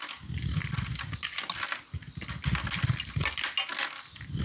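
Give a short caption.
A small blade carving shavings off a bar of soap in about five repeated strokes, each a low scraping rub with crisp crackling as the slivers break away.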